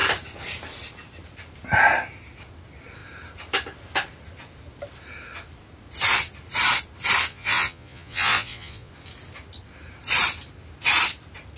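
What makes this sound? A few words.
spray can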